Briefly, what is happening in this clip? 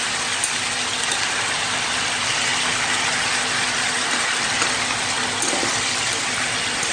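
Chicken pieces and shredded ginger sizzling steadily in hot oil in a stainless steel pan, with a few sharp clicks of the stirring utensil against the pan.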